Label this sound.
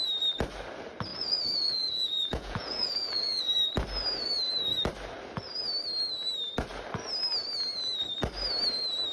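fireworks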